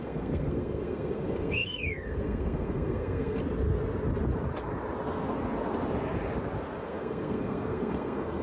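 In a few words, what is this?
electric scooter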